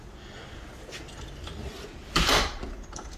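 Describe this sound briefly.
A door knocking and clunking.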